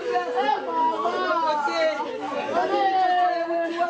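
A woman wailing in grief, a mourning lament of long drawn-out cries that slide up and down in pitch, with other voices around her.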